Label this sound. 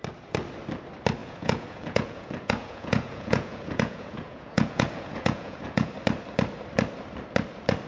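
firecrackers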